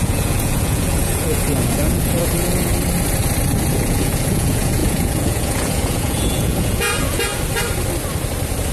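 Street traffic heard from a motorcycle moving slowly through a jam: a steady low rumble of wind and engine, with a vehicle horn giving a few short toots about three-quarters of the way through.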